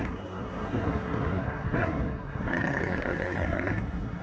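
A DRD 88cc pit bike's engine running hard under way, its note shifting up and down, with a brief dip about two seconds in before it climbs again.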